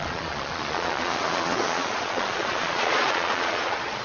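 Rushing of ocean waves, swelling twice and ebbing.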